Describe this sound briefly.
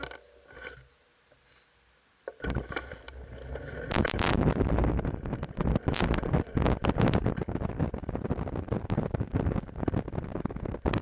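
Jolting rattles, knocks and rushing noise from a camera carried on a ride over a rough, grassy trail.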